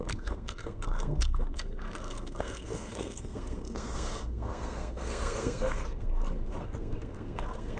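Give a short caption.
Close-miked eating of crisp fried rolls: many sharp crunching bites and chewing.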